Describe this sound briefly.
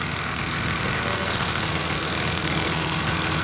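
1970s John Deere snowmobile two-stroke engine running at a steady speed.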